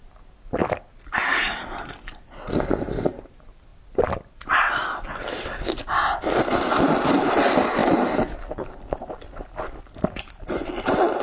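Close-miked slurping of rice noodles from a bowl of soup, in several separate noisy sucks with chewing between, the longest lasting about two seconds a little past the middle.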